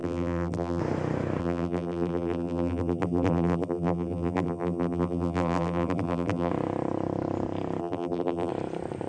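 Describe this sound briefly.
Wind and road noise rushing over the microphone of a moving bicycle.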